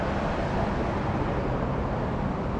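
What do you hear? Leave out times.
Steady road traffic noise, a continuous wash of passing cars.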